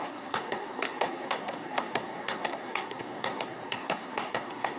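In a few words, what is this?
meat tenderizer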